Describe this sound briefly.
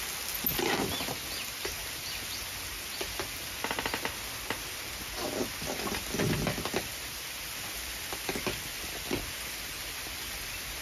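Scattered knocks and clicks from something being handled.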